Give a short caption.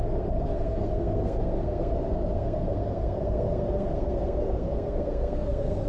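Interior of a China-built MTR Tuen Ma Line C-train braking into a station.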